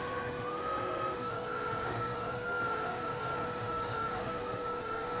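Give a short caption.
Vacuum cleaner running steadily as its hose and upholstery tool are stroked across fabric sofa cushions.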